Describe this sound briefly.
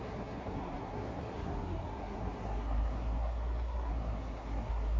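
Steady noise of road traffic, cars and buses, heard from a footbridge above a busy road.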